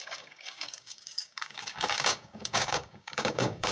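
Fairly quiet for about two seconds, then a run of sharp clicks and rattles of hard-plastic fishing lures being handled.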